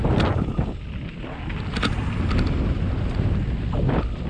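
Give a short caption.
Wind buffeting the camera microphone as a mountain bike descends a dirt trail at speed, with the tyres rolling over the dirt and the bike knocking and rattling over bumps.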